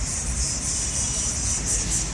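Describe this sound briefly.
A chorus of insects chirring in a high, fast, steady pulse.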